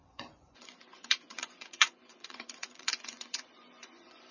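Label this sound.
plastic bottle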